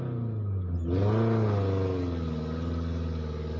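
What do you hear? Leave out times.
Off-road 4x4's engine running steadily in low gear.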